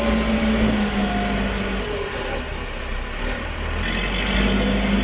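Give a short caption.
Tractor engine running as its front loader pushes brush.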